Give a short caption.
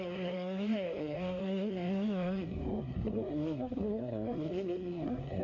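Motocross bike engine heard close up from the rider, revving up and dropping again and again as it accelerates down the straights, shifts and slows into corners on a dirt track.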